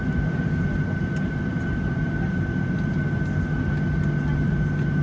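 Cabin noise of a Boeing 737-800 taxiing on the ground, its CFM56-7B engines near idle: a steady low hum with a constant high whine over it.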